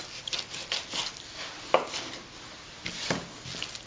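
Knife slicing and scraping through thick fat on a raw beef brisket against a cutting board, in short uneven strokes, with two sharp knocks, about two seconds in and just after three seconds.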